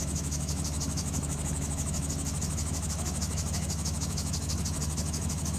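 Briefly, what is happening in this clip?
Gyroplane engine running steadily with the throttle pulled back for a practice forced-landing glide, with rotor and airflow noise, heard from the cockpit: a constant low drone under a high hiss with a fast flutter in it.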